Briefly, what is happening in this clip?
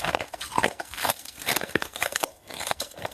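Thin ice being bitten and chewed: rapid crisp cracks and crunches.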